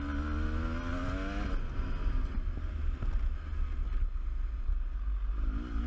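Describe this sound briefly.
Beta 300RR two-stroke enduro bike engine under riding load, revving up and backing off over and over, its pitch climbing with each burst of throttle. Heavy wind rumble on the microphone throughout.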